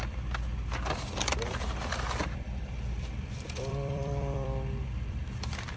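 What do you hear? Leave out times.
Stopped car's engine idling with a steady low rumble, its exhaust fitted with an aftermarket muffler.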